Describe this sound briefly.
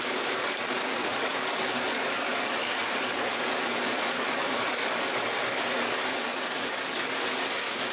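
Conveyor walking beam assembly machine running: a steady, dense mechanical rattle and clicking of conveyors and cam-driven beam.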